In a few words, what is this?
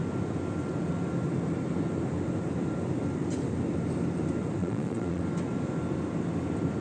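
airplane cabin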